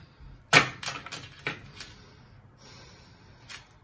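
Tarot cards being shuffled by hand: a run of sharp card slaps and clicks, the loudest a little under a second in, then a soft rustle and one more click near the end.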